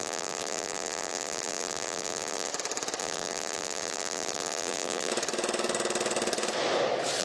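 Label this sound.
airsoft pistol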